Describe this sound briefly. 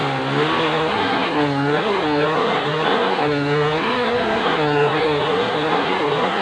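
Suzuki 115cc motorcycle engine catching on the electric starter and running, revved up and down repeatedly.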